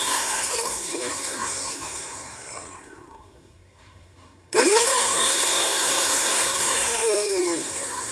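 Pigeon mixer grinder motor, running unloaded with no jar fitted, switched on twice. The first time it is a quick pulse that winds down over about three seconds. About four and a half seconds in it spins up with a rising whine, runs steadily for about two seconds, then is switched off and coasts down in a falling whine.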